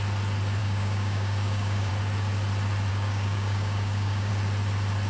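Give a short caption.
Aquarium pumps running with a steady low hum over a constant hiss.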